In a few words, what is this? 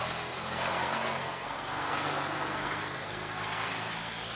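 crossing bell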